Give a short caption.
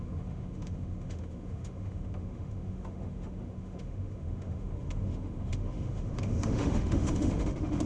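Car driving along a dirt driveway, heard from inside the cabin: a steady engine and tyre rumble with scattered sharp clicks and ticks.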